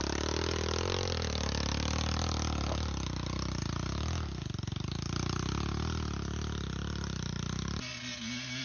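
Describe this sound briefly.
Enduro dirt bike engine revving up and down as it is ridden on a trail.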